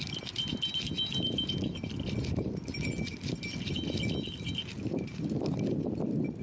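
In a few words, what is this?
goat bell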